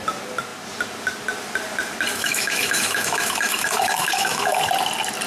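Red wine poured from a freshly uncorked bottle into a stemmed wine glass: a steady run of glugs, about four a second, rising slightly in pitch as the pour goes on. The splashing into the glass grows louder midway, and the pour stops near the end.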